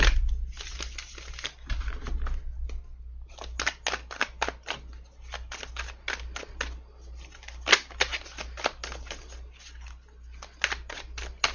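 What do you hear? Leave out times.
Tarot cards being shuffled by hand.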